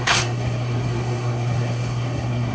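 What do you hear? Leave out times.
Sauce simmering in a frying pan over a steady low hum.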